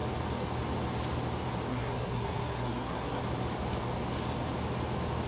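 Steady low background hum of room machinery, with faint rustles of headliner fabric being handled about a second in and again a little past four seconds.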